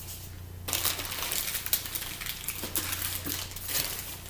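Clear plastic wrap on a handbag's handles crinkling and rustling as the bag is gripped and lifted, starting about a second in, over a steady low hum.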